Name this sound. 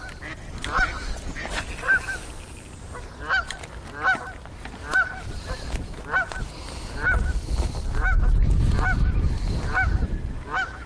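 goose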